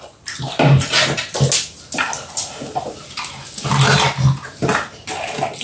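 A Staffordshire bull terrier crunching and chewing raw cucumber slices, with wet smacking mouth sounds in irregular bursts.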